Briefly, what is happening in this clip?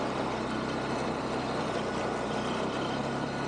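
Quad (ATV) engine running while the quad is ridden over snow.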